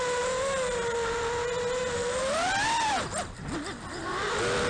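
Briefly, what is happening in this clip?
Xnova 2204 2300kv brushless motors of a 5-inch FPV quadcopter spinning HQ 5040 tri-blade props, a steady high whine heard through the onboard action camera.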